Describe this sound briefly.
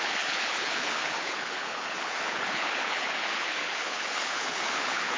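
Small sea waves breaking and washing up a sandy beach: a steady rush of surf that swells and eases gently.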